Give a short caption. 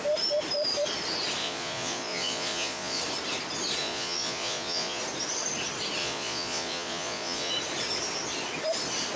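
White-eared brown dove calling.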